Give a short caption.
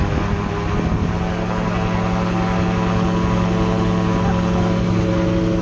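Magni M16 gyroplane's pusher engine and propeller running at low power over wind rushing past the open cockpit, through a steep approach and a landing roll on grass.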